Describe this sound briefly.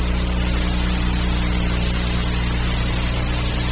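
Steady low electrical hum under a constant hiss, with no distinct sound events.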